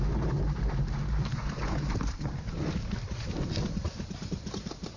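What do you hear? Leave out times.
Footsteps crunching on gravel.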